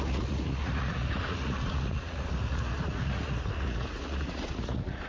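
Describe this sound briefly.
Wind buffeting the microphone of a camera carried on a mountain bike ride at speed, over a constant low rumble and chatter from the bike on rough dirt trail.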